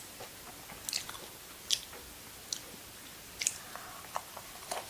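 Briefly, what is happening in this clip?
Crisp crackers being bitten and chewed.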